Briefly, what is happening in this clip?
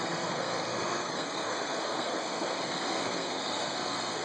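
Airbus A320 jet engines running at idle as the airliner taxis in: a steady loud rushing noise with a faint high whine.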